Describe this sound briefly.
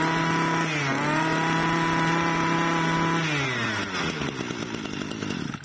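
A 26 cc two-stroke brush cutter engine being revved.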